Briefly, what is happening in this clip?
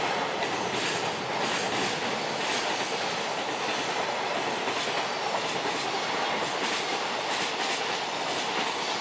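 JR Freight EF210 electric locomotive and its long train of container wagons passing at speed: a continuous rumble of steel wheels with rapid, repeated clacks as the wheels cross the rail joints.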